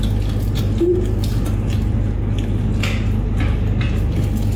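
Eating sounds at a table: scattered small clicks, taps and rustles of hands, food and plates over a steady low hum in the room.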